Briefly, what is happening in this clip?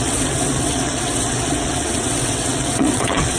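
Steady bubbling hiss of a saucepan of water at a rolling boil on a gas stove burner.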